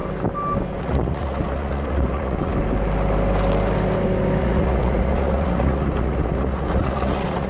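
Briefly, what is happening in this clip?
Bobcat T770 compact track loader's Kubota five-cylinder diesel running steadily.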